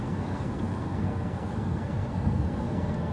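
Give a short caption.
A car driving, its engine and tyres making a steady low rumble.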